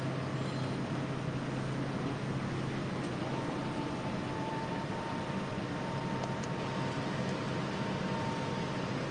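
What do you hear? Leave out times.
Steady cabin noise of an Airbus A330 airliner: a low hum with rushing ventilation air.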